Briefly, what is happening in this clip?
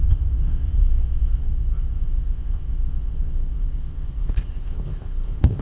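Off-road 4x4 crawling up a rocky track: a steady low rumble of engine and drivetrain, with scattered knocks and rattles as the wheels go over rocks.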